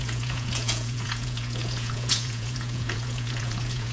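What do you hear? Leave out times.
Bacon frying in a skillet.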